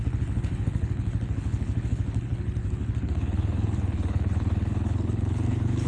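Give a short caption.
ATV engine running as the quad rides along a muddy dirt track, its pitch rising and falling as the throttle is opened and eased.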